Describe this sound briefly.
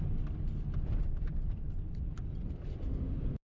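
Pickup truck driving on a rough dirt road, heard from inside the cab: a steady low rumble with scattered rattles and knocks.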